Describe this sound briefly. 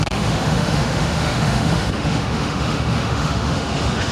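Low, uneven wind noise on the phone's microphone as the fast-moving ride carries it high above the ground, with faint voices underneath.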